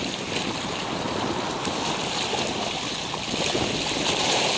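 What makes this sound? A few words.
sea waves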